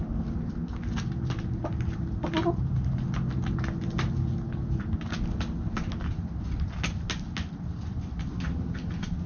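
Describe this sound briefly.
Backyard chickens: a few short clucks.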